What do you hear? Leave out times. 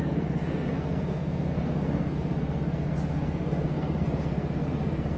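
Diesel passenger train running at speed, heard from inside the carriage: a steady low drone and rumble.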